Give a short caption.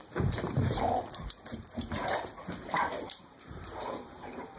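A pit bull–Labrador mix dog playing with a red rubber Kong toy: frequent knocks and scuffles of the toy and paws on the floor.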